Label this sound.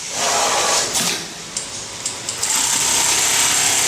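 sewing machine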